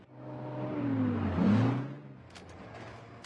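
Off-road race vehicle's engine passing close by: it grows louder for about a second and a half, and its pitch drops as it goes past. A couple of sharp clicks follow over a steady low hum.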